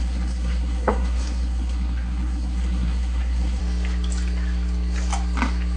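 Steady low electrical hum, with one sharp click a little over half a second in and a few soft crackles near the end from powdered corn chips being handled and crunched.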